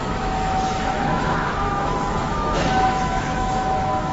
Hof van Busleyden, Mechelen, België - Tower bells
[Zoom H4n Pro] Bells of the tower as heard through sounds from the museum exhibitions.
Mechelen, Belgium, February 2019